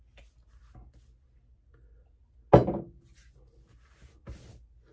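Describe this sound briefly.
Hands rubbing and patting a splash of lime aftershave onto the neck and face: soft rustling pats.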